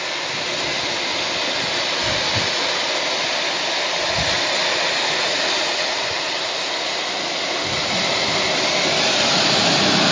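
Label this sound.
outdoor ambience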